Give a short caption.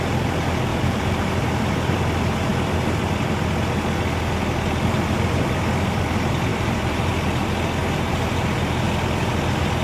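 Diesel engine of a 2007 Peterbilt 378 crane truck running steadily, driving the crane's hydraulics while the boom retracts and lowers.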